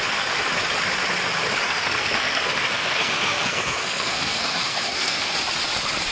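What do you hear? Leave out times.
Water pouring in a small falling stream out of a gap in a dry-stone wall and splashing onto the stones below, a steady rushing splash.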